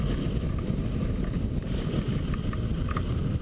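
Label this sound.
wind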